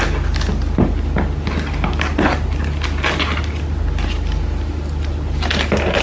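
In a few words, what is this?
packing tape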